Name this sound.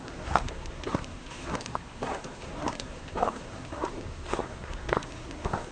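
footsteps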